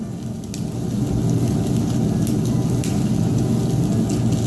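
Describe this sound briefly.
Thick cut of beef searing on a mesh grill over charcoal: a steady sizzle and low rush of flame, with scattered sharp crackles as green-onion oil brushed on the meat flares up on the coals.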